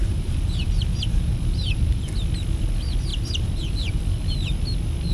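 Young backyard chicks peeping: many short, high chirps, each falling in pitch, often in quick pairs, over a steady low rumble.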